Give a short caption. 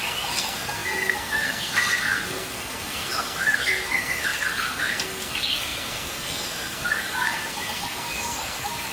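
Several birds chirping and whistling with short, scattered calls.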